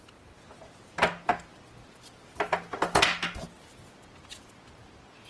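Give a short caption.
Scattered small clicks, taps and short scrapes, some in quick clusters, as a thin metal pick pries the O-rings off plastic-bodied fuel injectors and the injectors are handled.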